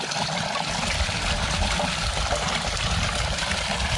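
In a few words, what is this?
water spout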